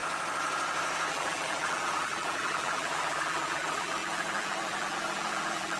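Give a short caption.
Engine idling steadily, an even low hum with no change in speed.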